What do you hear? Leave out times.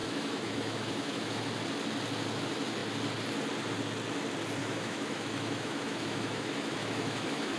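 Road noise inside a moving car in the rain: steady tyre and engine sound with rain hissing on the windshield and roof.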